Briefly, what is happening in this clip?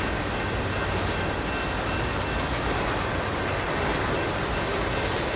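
Empty covered hopper cars of a grain train rolling past: a steady rumble of steel wheels on rail.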